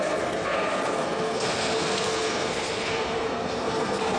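Steady din of factory machinery running, with a steady hum under a broad rushing noise.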